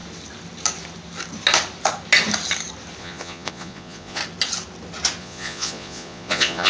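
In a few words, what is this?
spoon and bowl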